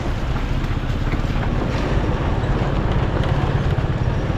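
Vehicle driving on a rough, unpaved road: steady engine and road rumble with wind noise on the microphone.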